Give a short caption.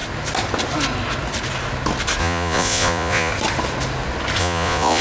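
Tennis balls being struck by rackets and bouncing on a clay court during a rally.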